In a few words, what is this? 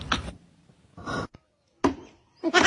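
laughter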